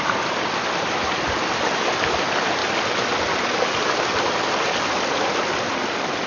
Feldberg, Feldsee - up the stream
walking up the hill, following intricate stream, spread onto many smaller veins. finally approaching a place where the water is really gushing.
Feldberg, Germany